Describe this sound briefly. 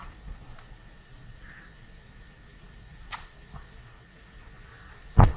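A steady low electrical hum with a few sharp clicks of a computer mouse.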